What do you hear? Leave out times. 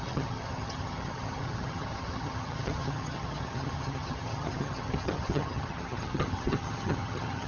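Sliced onions frying in oil in a steel pot, a steady sizzling hiss, while a metal spoon stirs and scrapes against the pot.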